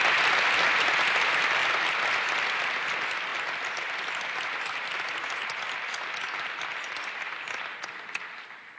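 Audience applauding in a hall, loudest at the start and slowly dying away, thinning to scattered single claps near the end.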